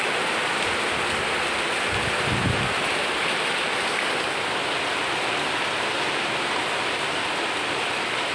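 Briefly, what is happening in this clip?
Heavy rain falling on garden foliage, a loud steady hiss.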